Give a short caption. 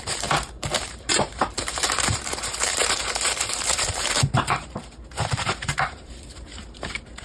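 Food-prep sounds: a knife slitting and crinkling a plastic bag of shredded cabbage, with sharp knocks of the blade on a bamboo cutting board.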